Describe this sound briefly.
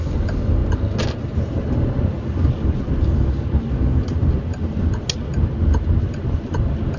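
A car's interior noise while driving.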